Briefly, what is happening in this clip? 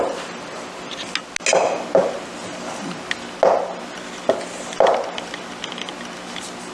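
Irregular knocks and clinks of a spatula and hands against a large glass mixing bowl while crumbly rice-flour and tapioca-starch dough is stirred and worked, each strike ringing briefly.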